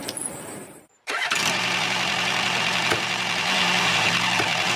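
A small motor running steadily with a high whine, cutting in abruptly about a second in. Before it come a few light clicks and taps.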